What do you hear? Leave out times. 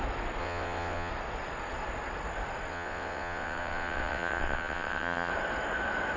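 Jet engine rumble of a Boeing 777 airliner touching down and rolling out on the runway.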